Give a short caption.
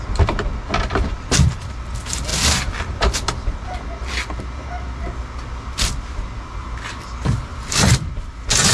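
Scattered clicks and knocks of car parts and hand tools being handled during reassembly, over a steady low hum.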